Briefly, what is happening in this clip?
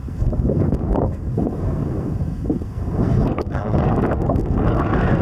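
Wind buffeting the microphone, a steady low rumble throughout.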